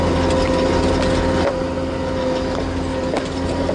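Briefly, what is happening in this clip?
Log skidder's diesel engine running steadily as the machine drives.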